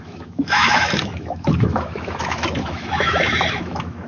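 Wind on the microphone and water against a small boat's hull while a spinning reel is cranked to bring in a hooked fish. A low steady hum runs underneath, and a short hissing burst comes about a second in.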